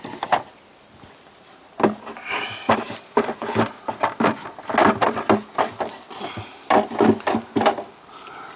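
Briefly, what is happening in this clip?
Honey frames being set one by one into a wooden Langstroth honey super.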